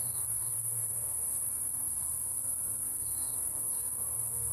Lane TaoMi, Puli Township - A small village in the evening
Goose calls, Traffic Sound, Insect sounds, A small village in the evening
Zoom H2n MS+XY